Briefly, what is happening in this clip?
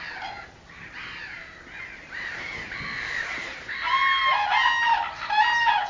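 A pair of common cranes calling at their nest.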